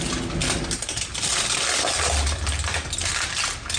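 Aluminium foil crinkling in irregular small crackles as it is gripped and lifted to roll up a bacon-wrapped meat roll.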